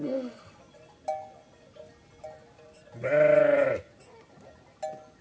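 Kangal sheep bleating: a short bleat right at the start, then a louder, longer bleat about three seconds in.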